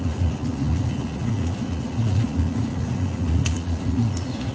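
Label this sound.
spoon on pan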